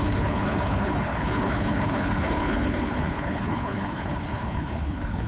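Class 66 diesel-electric freight locomotive with its two-stroke V12 engine running steadily as it passes, hauling hopper wagons that roll along the track behind it.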